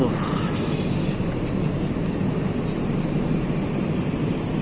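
Steady low rumble of a passenger train standing at a platform with its diesel engines running. It cuts off abruptly near the end.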